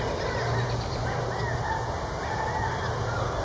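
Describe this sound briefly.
Background birds calling in short, repeated chirps and honks, over a steady low hum.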